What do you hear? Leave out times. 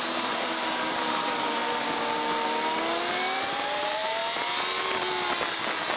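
Kawasaki ZZR1400's inline-four engine at full track speed, its pitch climbing under acceleration and dropping back again and again as it is ridden through corners, with wind rushing over the on-board microphone.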